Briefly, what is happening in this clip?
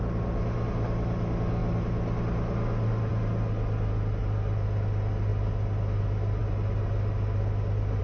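Cirrus SR22's six-cylinder piston engine and propeller running steadily at low taxi power, heard from inside the cockpit as an even low hum.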